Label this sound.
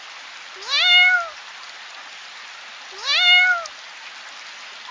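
kitten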